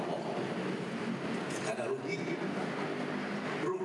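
A man talking into a microphone over a steady rumbling background noise.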